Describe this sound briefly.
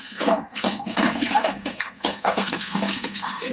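Metal kitchen utensils clinking and knocking against a pot, in irregular sharp knocks.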